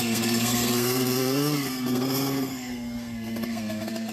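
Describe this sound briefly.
Sport ATV engine revving up and dropping back again and again as the quad is ridden around a dirt track, its pitch rising and falling with the throttle.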